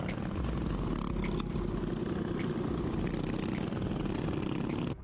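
Minibike engine running under way, a steady dense drone with scattered clicks and rattles, that drops away suddenly near the end.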